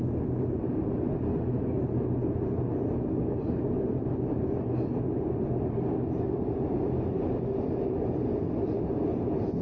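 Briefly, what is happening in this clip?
Seoul Metro 4000 series subway train running, heard from on board.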